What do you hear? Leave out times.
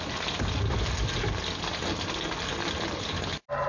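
Dried anchovies sizzling in shallow hot oil in an aluminium wok while a metal spoon stirs them; the sizzle slowly dies down as the fish dry out.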